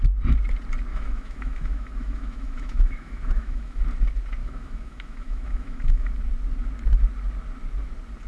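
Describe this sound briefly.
Downhill mountain bike running fast down a dirt and rock trail: wind buffeting the microphone, tyre noise on the dirt, and frequent knocks and rattles from the bike over rough ground.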